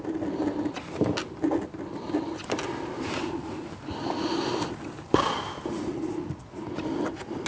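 Ballpoint pens writing on paper on a desk: soft scratching and rustling, with one sharp tap about five seconds in.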